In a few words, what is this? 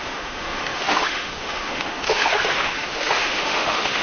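ocean waves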